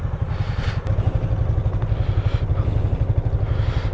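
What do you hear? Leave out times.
Single-cylinder motorcycle engine idling steadily, with a few short rushes of noise over it.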